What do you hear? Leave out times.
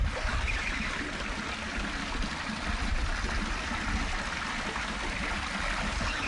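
Wind buffeting an action camera's microphone: a gusty low rumble over a steady rushing hiss.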